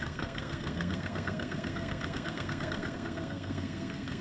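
Two-wheel walking tractor's single-cylinder diesel engine running steadily with a rapid, even knocking beat, under load as it pulls a loaded trailer through mud.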